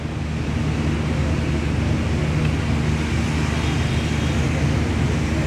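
Steady low droning hum of running machinery over an even rushing background noise.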